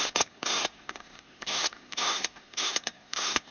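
Cordless drill run in a string of short bursts, each well under half a second, cutting countersinks into pre-drilled screw holes in a pine stick.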